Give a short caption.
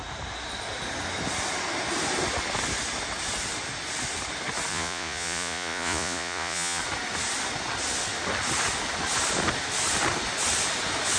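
Class 150 Sprinter diesel multiple unit pulling out and running past along the platform, its underfloor diesel engines running.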